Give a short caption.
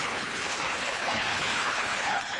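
Ice hockey arena noise during play: a steady wash of noise.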